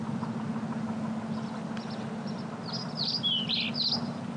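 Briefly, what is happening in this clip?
Birds chirping in two short spells over a steady outdoor hum.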